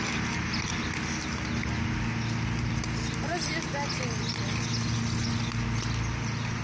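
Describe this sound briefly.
Inline skate wheels rolling and clicking on asphalt under a steady rushing noise, with faint children's voices now and then.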